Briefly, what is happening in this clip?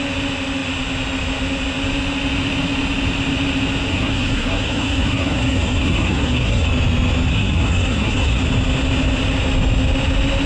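MJX Bugs 3 quadcopter's four brushless motors and propellers, running on a 2S battery and heard from the camera mounted under the drone, making a steady buzzing whine.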